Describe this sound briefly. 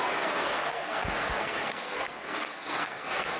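A school audience of children cheering with a long high-pitched cheer that slowly falls in pitch.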